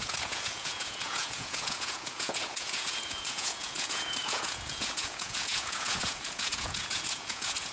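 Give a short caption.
Welsh pony trotting.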